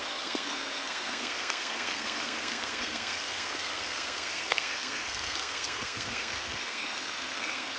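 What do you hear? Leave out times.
Rain falling steadily onto standing floodwater and wet grass.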